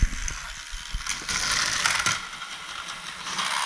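Small battery-powered light-up toy car whirring and rattling through its plastic gears as it is handled on a flexible plastic race track, with a few knocks against the floor near the start.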